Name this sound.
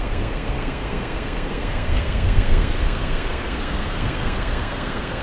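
wind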